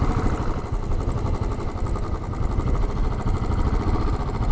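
Motorcycle engine running steadily while the bike is ridden along.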